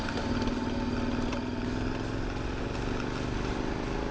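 KTM adventure motorcycle's engine running under way, its note climbing slowly, over low wind rumble.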